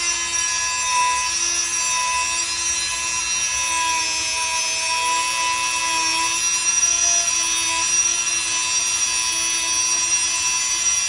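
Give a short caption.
Dremel rotary tool with a cut-off wheel grinding through a metal rod.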